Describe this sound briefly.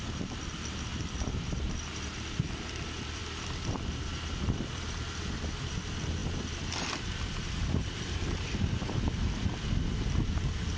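Wind buffeting the microphone over the steady low rumble of a motorcycle riding along a road.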